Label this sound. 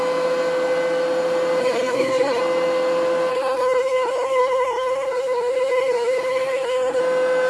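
thickness planer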